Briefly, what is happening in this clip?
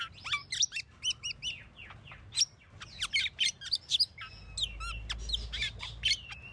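Asian glossy starling singing: a rapid, continuous jumble of sharp chirps, squeaks and whistles.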